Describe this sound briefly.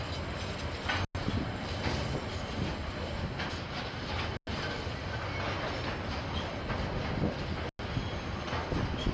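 Freight train wagons rolling steadily past, a continuous noise of wheels on rail, picked up by a security camera microphone.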